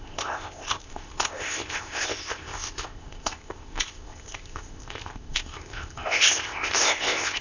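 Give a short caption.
A person chewing and biting into braised meat on the bone close to a clip-on microphone: irregular wet smacks, bites and small crunches throughout. A steady low hum runs underneath.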